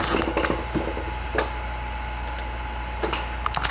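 Scattered light clicks and taps of hands handling things on a desk, several in quick succession near the end, over a faint steady electrical hum.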